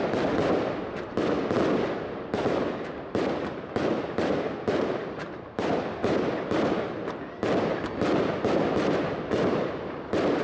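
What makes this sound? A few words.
fireworks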